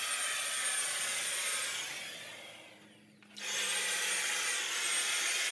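Ozito electric paint spray gun running: a steady rushing blower with a high motor whine. About two seconds in it winds down, the whine falling as it stops. Just under three and a half seconds in it starts up again with a rising whine, runs steadily, and cuts off abruptly near the end.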